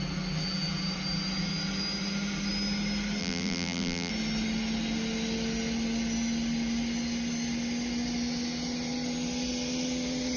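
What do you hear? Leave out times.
Aérospatiale SA 341F Gazelle's Turbomeca Astazou turboshaft starting up.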